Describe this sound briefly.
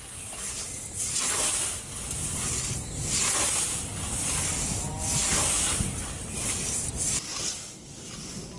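Hand scythe cutting grass in noisy strokes.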